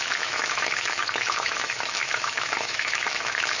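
Chicken pieces deep-frying in a basket of hot oil: a steady, dense crackling sizzle.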